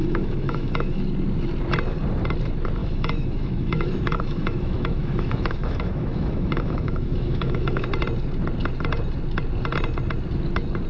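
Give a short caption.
Riding a bicycle: a loud, steady low rumble of wind and road noise, with frequent short rattling clicks from the bike and the camera shaking.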